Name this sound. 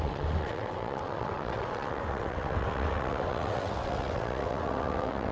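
jet airliner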